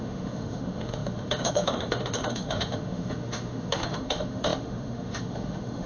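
Computer keyboard keys clicking as a short file name is typed: a quick run of keystrokes starting about a second in, thinning out to a few spaced clicks near the end.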